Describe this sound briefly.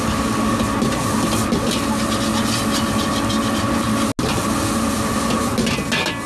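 Metal spatula scraping and clacking against a steel wok as fried rice is stir-fried.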